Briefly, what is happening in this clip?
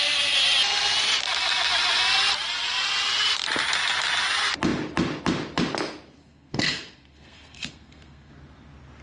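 A run of about nine short squirts from an aerosol spray can.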